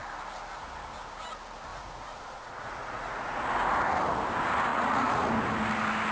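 Large flock of snow geese calling together: a dense chorus of many overlapping honks that swells louder about three and a half seconds in.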